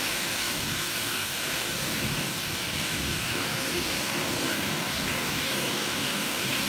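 Melamine lamination hot press line machinery running: a steady hiss over a low machine rumble, with a faint steady whine.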